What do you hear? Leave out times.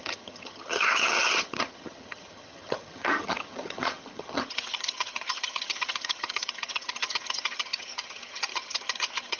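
A person eating japchae (stir-fried glass noodles).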